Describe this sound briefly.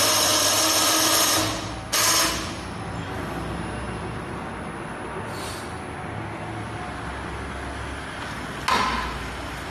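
Mini desktop injection molding machine running a cycle.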